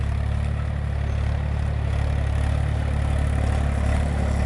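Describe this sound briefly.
Mahindra 265 DI tractor's three-cylinder diesel engine running steadily as it pulls a cultivator through ploughed soil.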